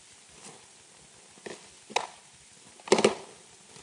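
Near-quiet hall with a few short, soft noises, the loudest about three seconds in.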